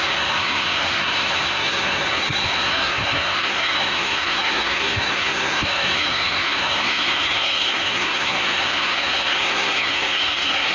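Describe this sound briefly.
Robot vacuum running steadily on a tile floor: an even motor whir and brush hiss with a faint steady whine, and a few faint knocks along the way.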